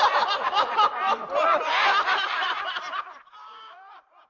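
A person laughing, the laughter dropping much fainter about three seconds in and then stopping.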